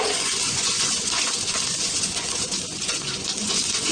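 Stuffed paneer paratha sizzling in ghee on a hot non-stick tawa, just after being flipped. The sizzle slowly dies down.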